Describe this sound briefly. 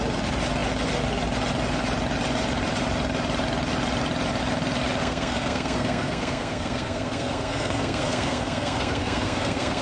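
Homemade helicopter's engine running steadily at a constant speed, a continuous mechanical drone with a low steady hum.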